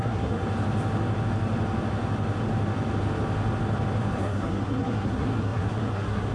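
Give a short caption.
Steady hum of commercial kitchen machinery: a low drone with a faint steady whine above it. A few faint light clicks come and go as muffins are handled on metal trays.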